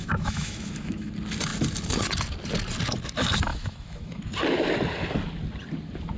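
A monofilament cast net is thrown from a boat: the net swishes out and lands on the water. Several sharp knocks and splashes follow as its hand line is hauled back in, over a faint steady low hum.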